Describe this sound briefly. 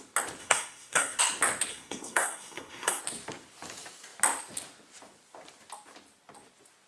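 Table tennis ball striking the table and bats in quick runs of sharp, hollow pings.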